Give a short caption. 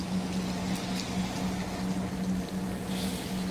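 Black-lime-crusted swordfish steaks sizzling in a hot cast-iron pan over a gas burner, with scattered small crackles over a steady low hum.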